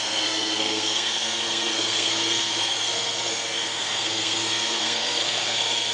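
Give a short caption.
Electric sander running steadily as it sands a tabletop: a constant high whine over a hiss of abrasive on the surface.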